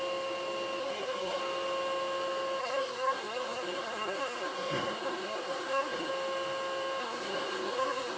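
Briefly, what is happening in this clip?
DeWalt benchtop thickness planer running with a steady high whine.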